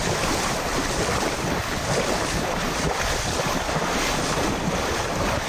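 Sea water splashing and surf washing right around the microphone at the waterline, with wind buffeting the microphone.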